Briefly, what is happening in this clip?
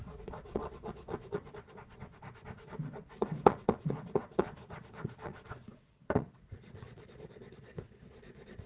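Hands and a rag rubbing and scraping at small metal bicycle hub parts on a wooden workbench: irregular scratchy strokes, with a few sharp knocks.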